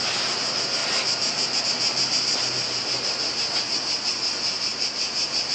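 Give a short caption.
Steady rushing noise from a motor-driven car-cleaning machine working the interior.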